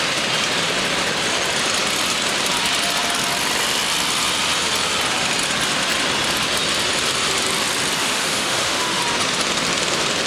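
Many classic two-stroke scooter engines, Vespas and Lambrettas, running together as a large pack of scooters rides off slowly. The result is a steady, dense din.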